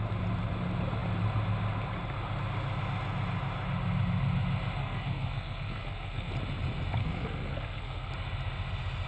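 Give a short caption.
Underwater recording with a steady low mechanical hum carried through the water. Several short rushes of scuba exhaust bubbles break in.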